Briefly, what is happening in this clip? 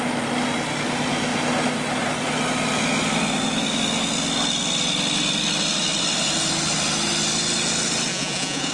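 Heavy diesel trucks passing close.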